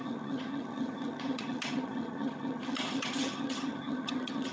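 Simulated diesel engine idling from the RC truck's onboard sound module: a steady, evenly pulsing hum. A few sharp clicks sound over it, in pairs about one and a half seconds in, around three seconds in, and again near the end.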